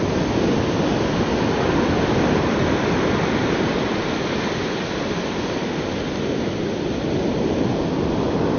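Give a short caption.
Surf breaking and washing up a sandy beach.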